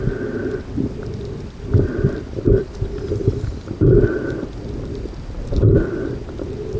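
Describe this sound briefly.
Muffled underwater noise picked up through an action camera's waterproof housing.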